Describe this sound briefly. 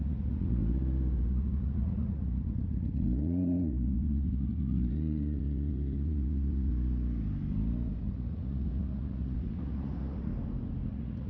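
Suzuki Hayabusa inline-four motorcycle engine idling steadily.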